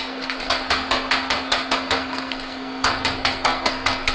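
Wooden rolling pin beating a packet of Oreo biscuits to crush them: a quick run of sharp knocks, about four or five a second, over a steady hum.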